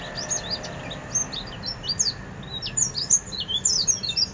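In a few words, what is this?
songbird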